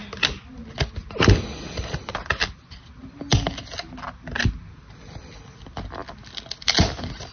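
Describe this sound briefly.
Glossy chrome-finish trading cards handled one at a time: soft sliding and rubbing of card against card, with irregular sharp clicks as cards are flicked to the back of the stack.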